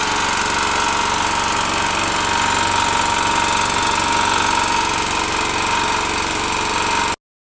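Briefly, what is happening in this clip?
Portable petrol generator converted to run on cooking gas (LPG), its engine running steadily on gas alone with the petrol tank shut off.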